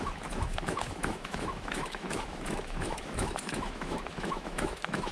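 Footsteps of people jogging on a road, a steady rhythm of footfalls about three a second.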